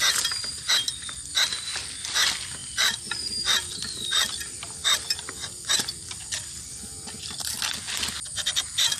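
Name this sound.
tapping knife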